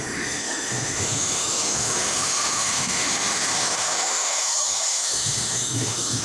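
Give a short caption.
Lionel O-27 model train running around a loop of three-rail metal track: a steady whirring rush of motor and wheels on the rails that swells and fades as the train comes nearer and goes farther off.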